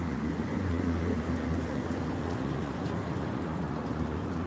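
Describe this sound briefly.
Steady low hum of large outdoor air-conditioning condenser fan units, with a constant rushing hiss over it.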